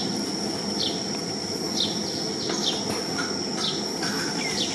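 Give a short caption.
Forest ambience.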